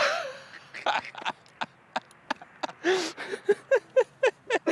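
A sudden loud shout, then laughter in short, rapid bursts that grows livelier in the second half.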